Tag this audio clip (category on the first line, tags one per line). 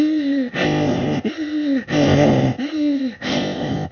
Sound effects > Human sounds and actions
Blue-Snowball
breath
gasp